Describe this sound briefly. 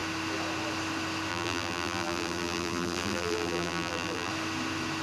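Steady mechanical hum of a running motor, holding one even pitch throughout.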